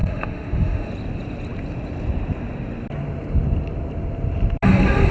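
Soft, steady wind and water noise from a foam float on calm sea water. About four and a half seconds in, it cuts abruptly to a louder crowd scene with voices.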